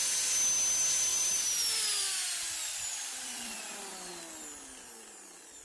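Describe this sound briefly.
Electric hand angle grinder running free at full speed with a loud high whine, testing its newly fitted carbon brushes.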